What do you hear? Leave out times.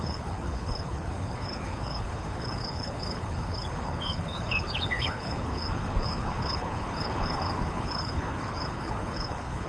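Crickets chirping steadily, a stream of short high chirps over low background noise.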